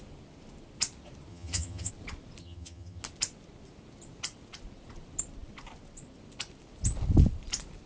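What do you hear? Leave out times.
Northern cardinals and a dark-eyed junco pecking at birdseed on a ledge beside the microphone: an uneven run of sharp ticks and clicks, with short high chip calls.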